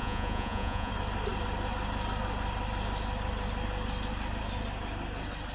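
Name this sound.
motor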